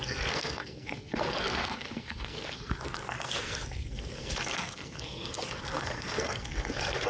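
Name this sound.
wading footsteps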